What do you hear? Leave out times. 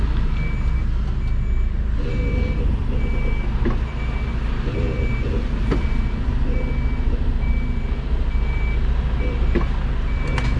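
Truck's diesel engine running steadily under a reversing alarm.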